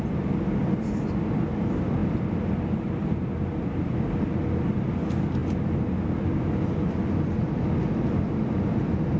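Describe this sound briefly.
Steady cabin noise inside an Airbus A320 airliner descending to land: the low, even drone of the engines and airflow heard from a window seat by the wing, with a faint steady hum.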